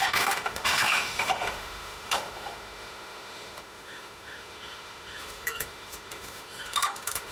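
Metal tools clinking and clattering in quick bursts near the start, a single clink a little later, and more clinks near the end, with small birds chirping in the background.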